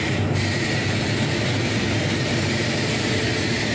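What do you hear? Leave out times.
LHB express train rolling past close by at slow departure speed: the locomotive and the generator car's diesel sets running, with steel wheels rumbling on the rails.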